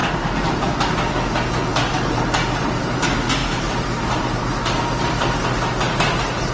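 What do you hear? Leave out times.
Two-post vehicle lift running as it lowers.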